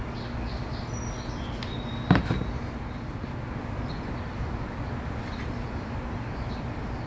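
A steady low background hum, with one sharp knock about two seconds in, followed by a couple of lighter clicks, as parts are handled on the workbench.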